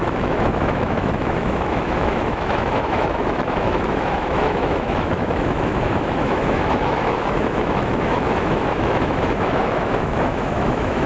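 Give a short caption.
Steady rush of wind on the microphone mixed with the engine and tyre noise of a two-wheeler riding at speed through a road tunnel.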